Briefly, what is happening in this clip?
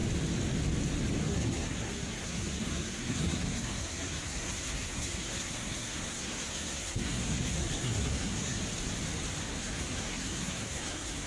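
Heavy rain pouring steadily.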